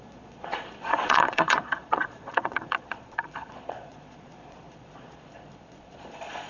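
A quick cluster of sharp knocks and clicks, the loudest about a second in, followed by lighter irregular ticks for about two seconds.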